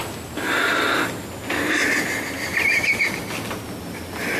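A person breathing and sniffing faintly close to the microphone: a few quiet breaths about a second apart, one near the middle with a slight wheezy whistle.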